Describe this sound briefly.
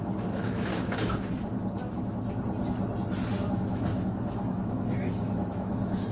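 Steady electric hum and running noise inside an ER9-series AC electric multiple unit rolling slowly.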